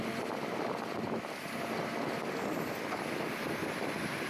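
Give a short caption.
Heavy dump trucks' diesel engines running as the trucks move and idle.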